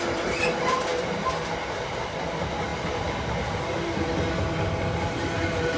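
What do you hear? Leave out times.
Container freight train's loaded flat wagons running past: a steady rumble of wheels on the rails with clickety-clack over the rail joints.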